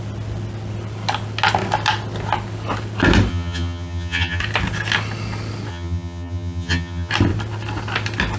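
Scattered light clicks and knocks of a circuit board and its wires being handled and set against a base plate, with one louder knock about three seconds in. A faint steady hum runs underneath.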